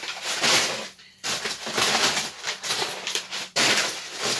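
Crumpled brown kraft packing paper rustling and crinkling as it is handled, in uneven surges with a short pause about half a second in.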